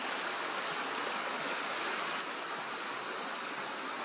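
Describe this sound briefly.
Shallow rocky stream tumbling over stones and small rapids: a steady rush of running water.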